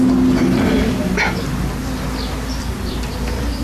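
A man's voice holding a long, steady note at the end of a verse of Quran recitation through a PA system. The note is strongest in the first second and then fades to a faint hum, with one short click about one and a half seconds in.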